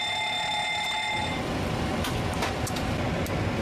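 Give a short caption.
Boeing 737 cockpit fire warning alarm sounding during the fire protection system test.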